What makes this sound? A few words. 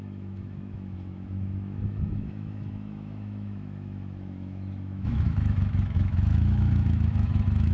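vehicle engine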